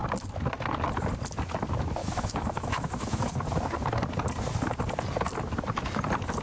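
Horse hooves clip-clopping steadily at a walk, many quick irregular knocks over a steady low noise.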